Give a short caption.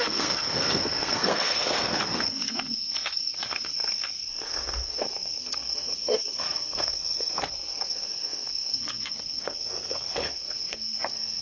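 A sectional folding camp cot being put together: its poles scrape and squeak as they are pushed through the nylon sleeves, with clicks and rustling of the fabric. Underneath, a steady high insect drone carries on throughout.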